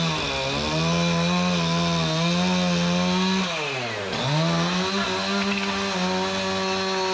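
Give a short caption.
Two-stroke gas chainsaw revved up and cutting through the wooden boards of old livestock stalls.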